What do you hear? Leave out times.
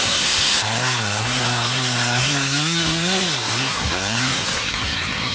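Two-stroke chainsaw cutting through the trunk to fell a tree.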